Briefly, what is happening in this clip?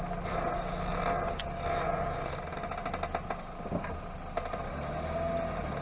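Hyundai Avante MD front wheel hub turning on the road, heard from inside the wheel well: tyre and road noise under a drone whose pitch wavers, presented as worn hub bearing noise.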